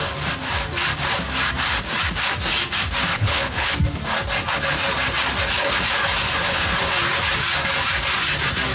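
Microfiber cloth rubbing bumper-and-trim gel into the textured top of a Bose bass module's cabinet, in steady back-and-forth strokes.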